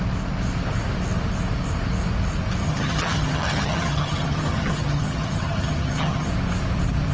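Freightliner M2 rear-load garbage truck's engine idling steadily, with trash cans banged against and emptied into its McNeilus hopper: a clatter of knocks and falling trash about three seconds in, then two sharper knocks.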